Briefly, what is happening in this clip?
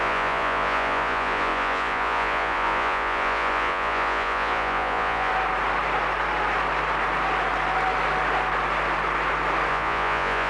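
Opera house audience applauding steadily, with a few faint calls from the crowd over it.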